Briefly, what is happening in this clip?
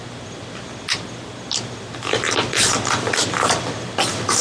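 A sheet of paper being folded and creased by hand.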